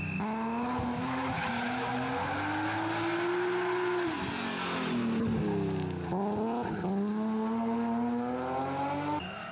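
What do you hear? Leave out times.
BMW M3 E36 rally car's straight-six engine revving hard under full throttle, its pitch climbing and dropping again and again with gear changes and lifts, with tyres squealing through the corners.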